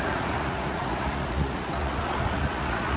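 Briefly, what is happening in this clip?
Jet airliner engines at takeoff power during the takeoff roll.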